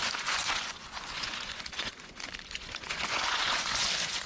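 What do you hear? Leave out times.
Dry, papery birch bark being peeled and torn from the trunk by hand, crackling and crinkling in three louder spells of pulling.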